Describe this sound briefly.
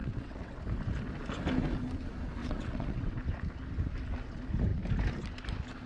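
Wind rushing over the camera microphone of a mountain bike riding down a dirt forest trail, with tyre noise and the bike rattling over bumps several times. A low buzz comes and goes.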